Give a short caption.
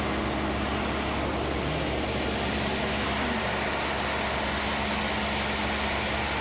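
Large engine running steadily: a loud, even, low drone with a steady hum above it.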